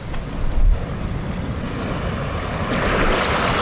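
Rushing ocean water and waves, with a low rumble that peaks just before a second in and a hiss that swells around three seconds in.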